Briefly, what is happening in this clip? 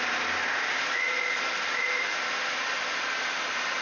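Enshu SBV400 CNC vertical machining centre running.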